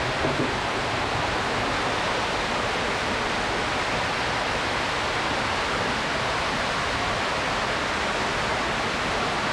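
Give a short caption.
Shallow underground stream rushing steadily over rocks and a small cascade in a stone-lined tunnel.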